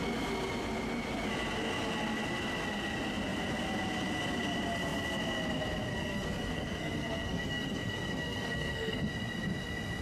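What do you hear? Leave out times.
Long Island Rail Road electric commuter trains.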